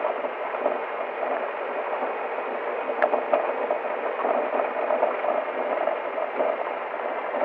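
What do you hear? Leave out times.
A small stream babbling steadily.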